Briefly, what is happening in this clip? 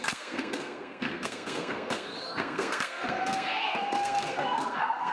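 Gumboot dancers stamping and slapping their rubber boots, a quick run of sharp thuds and smacks.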